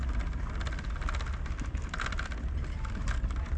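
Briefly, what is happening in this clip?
Shopping trolley being pushed across a supermarket floor: a steady low rumble of the rolling wheels with a fast, continuous clicking rattle.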